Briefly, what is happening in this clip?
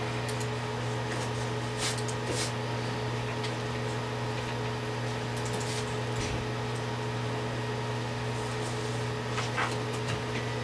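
Steady low room hum with a few fixed tones, such as from a fan or air handling, broken by a few soft clicks and handling noises.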